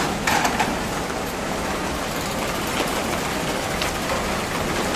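Steady hiss of rain falling in a sudden downpour, with a few sharp clicks in the first second.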